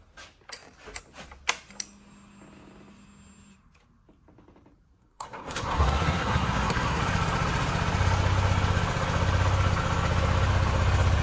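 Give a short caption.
Honda CB125F's 125cc single-cylinder four-stroke engine being started and left idling. A few clicks and a short hum come first.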